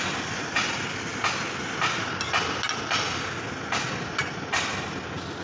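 Metal ladle scraping and knocking against a steel kadai as chicken curry is stirred, a sharp clack every half second to a second with a quick cluster about midway, over a steady hiss.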